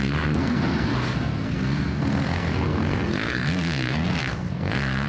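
Motocross bike engines revving on a race track, the pitch rising and falling again and again with the throttle.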